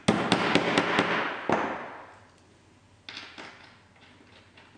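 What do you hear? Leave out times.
Claw hammer tapping on an MDF workbench.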